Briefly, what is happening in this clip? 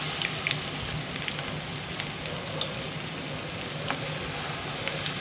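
Potato lachha pakoras in gram-flour batter deep-frying in hot oil.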